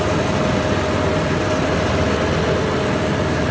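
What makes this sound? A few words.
riding mower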